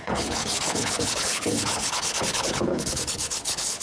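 A stick of compressed charcoal rubbed and scraped across the drawing surface in repeated strokes, making a faint, dry, scratchy sound as it lays down a dark black mark.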